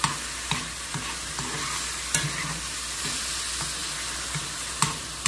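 Diced pears sizzling as they cook down in a frying pan, stirred with a metal spoon that clicks sharply against the pan several times.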